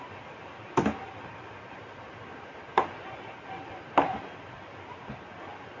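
About four short, sharp computer-mouse clicks over near silence, one of them doubled.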